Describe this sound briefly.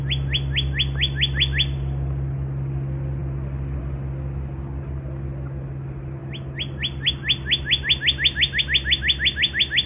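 Male northern cardinal singing.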